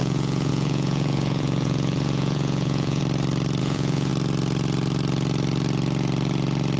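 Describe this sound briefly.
Wheel Horse garden tractor's engine running at a steady speed.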